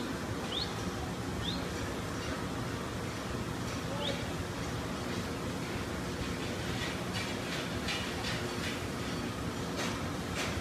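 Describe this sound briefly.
Glassblowing workshop noise.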